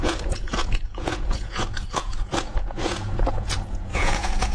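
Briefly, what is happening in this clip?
Close-up crunching of a slab of frozen flavoured ice being bitten and chewed: a dense, continuous run of sharp cracks and crunches.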